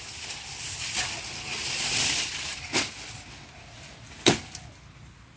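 Sugarcane leaves and stalks rustling as canes are pulled down and handled by hand, with two sharp cracks, about two and a half and four seconds in, the second the loudest.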